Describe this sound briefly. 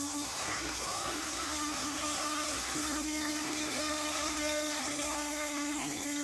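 1976 Ford F-250 pulling truck's engine held at high revs under full load through a sled pull, loud and steady.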